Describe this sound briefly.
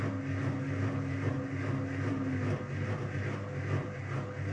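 Whirlpool FCSR90425 front-loading washing machine turning its drum slowly to balance the wet load before a 1000 rpm spin: a steady motor hum.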